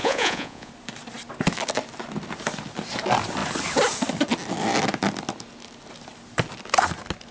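Cardboard and paper rustling and sliding as a box is handled and a folded printed leaflet is taken out and opened, with irregular scrapes and a sharper crackle near the end.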